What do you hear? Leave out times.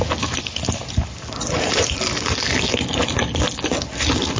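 Close-miked eating sounds: biting into and chewing sticky, sauce-coated roasted chicken wings, with wet mouth sounds and a dense run of small clicks.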